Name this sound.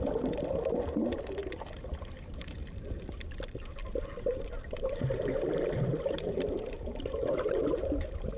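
water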